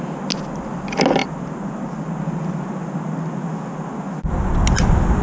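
Hand wire strippers snipping and stripping insulation off small-gauge wires: a few short sharp clicks, one about half a second in, a quick double shortly after, and another near the end, over a steady low hum. A lower rumbling background comes in near the end.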